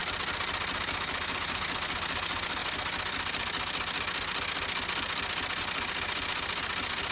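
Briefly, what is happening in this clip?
Al-Ghazi New Holland tractor's diesel engine idling steadily.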